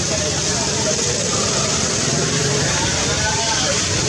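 Outdoor background: a steady low rumble with faint, indistinct distant voices.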